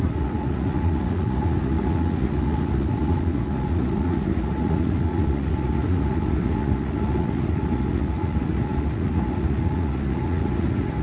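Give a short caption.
Jet airliner cabin noise heard at a window seat during the climb: a steady low rush of engine and airflow, with a thin constant whine above it.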